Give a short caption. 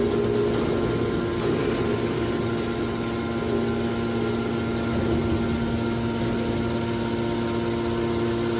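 Hydraulic baler's electric motors and hydraulic pumps running with a steady hum.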